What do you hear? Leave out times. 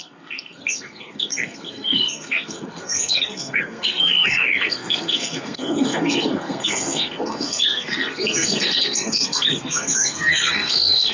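Small songbirds chirping and calling in a dense chorus of short, high chirps.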